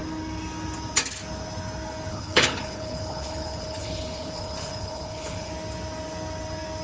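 Two sharp metal clicks about a second and a half apart as the aluminium bottle-holder gripper is fitted onto the screen printing machine's arm, the second louder. Under them the machine hums steadily.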